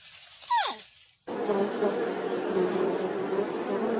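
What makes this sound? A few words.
bee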